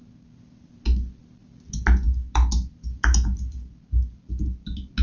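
Typing on a computer keyboard: irregular runs of sharp key clicks with dull thuds, starting about a second in after a short quiet stretch.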